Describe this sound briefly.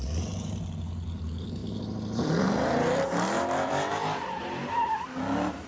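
Powerful car engines revving hard during donuts and a burnout, the engine pitch sweeping up and down over and over, with tyres squealing against the asphalt.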